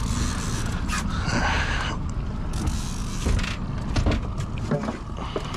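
Knocks and thuds of a large California halibut being lifted off the measuring board and set into the boat's fish hatch: about five sharp knocks over the second half, with a brief swish before them, over a steady low rumble.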